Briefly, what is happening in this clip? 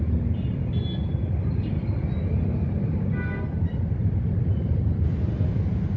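Road traffic: a steady low rumble of passing engines with several short vehicle horn beeps.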